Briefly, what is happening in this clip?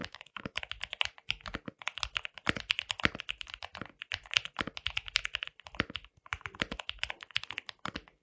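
Mechanical keyboard being typed on: a KBD67 Lite R3 in a stacked acrylic gasket-mount case with an acrylic plate, lubed KTT Strawberry linear switches and doubleshot ABS Cherry-profile keycaps.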